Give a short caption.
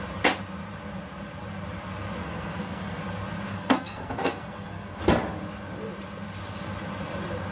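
Steady hum of a kitchen extractor hood fan.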